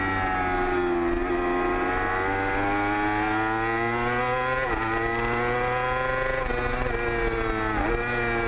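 Onboard sound of a track-day motorcycle's engine pulling hard, its pitch climbing steadily under acceleration, with sharp drops as it changes up a gear about four and a half seconds in and again near the end.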